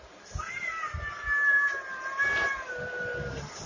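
A cat meowing in one long, drawn-out whine of about three seconds that falls slightly in pitch.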